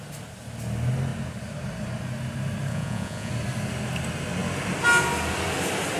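Low rumble of road traffic going by, with a short horn toot about five seconds in.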